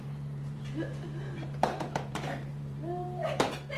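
A few sharp knocks or slaps, three in quick succession about two seconds in and a louder one near the end, among short voice sounds over a steady electrical hum.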